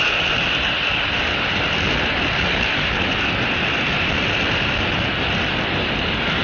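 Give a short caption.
Steady outdoor background noise picked up by the nest camera's microphone: an even hiss with a constant high-pitched band running through it and no distinct calls or events.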